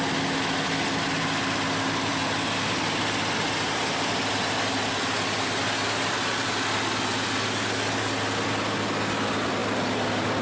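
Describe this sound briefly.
Diesel engines of heavily loaded MAN TGS 40.440 trucks running steadily under load as they climb a steep grade, one hauling a crawler crane on a lowbed trailer.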